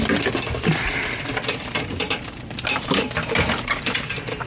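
A dog sniffing and scrabbling in a corner, giving a run of irregular light clicks, scratches and rustles.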